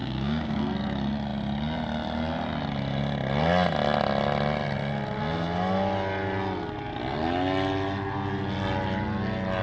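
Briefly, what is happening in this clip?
Two giant-scale Extra 330SC radio-controlled aerobatic planes flying together, their engines and propellers droning continuously.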